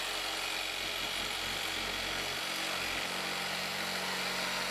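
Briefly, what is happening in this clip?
Electric jigsaw cutting an HDPE plastic skid plate, its motor running steadily under load.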